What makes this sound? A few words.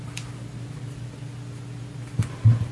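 craft handling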